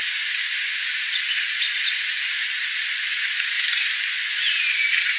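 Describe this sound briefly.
Small ground-feeding songbirds, dark-eyed juncos and sparrows, give high, thin chip calls over a steady hiss.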